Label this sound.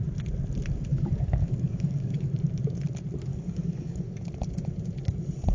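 scuba bubbles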